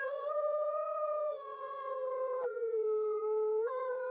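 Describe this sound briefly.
White wolf howling: about four long, drawn-out howls with short breaks between them. A lower steady note sometimes runs beneath the main howl, and the last howl slides down in pitch before it stops.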